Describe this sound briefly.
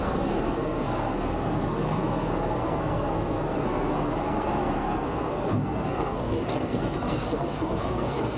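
Semi truck's diesel engine running steadily at low speed as the tractor-trailer slowly reverses.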